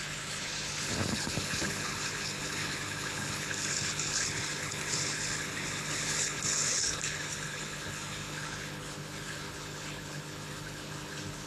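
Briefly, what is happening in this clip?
Aquarium air pump humming steadily while air from its hose bubbles into the water.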